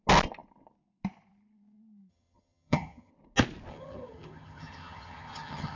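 Four shotgun shots over the first four seconds, the first the loudest. Then a large flock of snow geese calls overhead, a dense chorus of honks.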